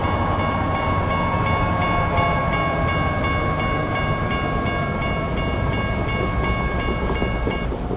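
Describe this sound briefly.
Two EMD diesel road-switcher locomotives, a GP39-2 and a GP38-2, passing through a road grade crossing with their diesel engines running, over steady ringing from the crossing bells.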